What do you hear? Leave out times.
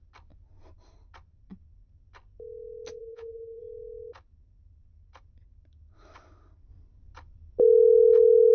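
Telephone ringback tone.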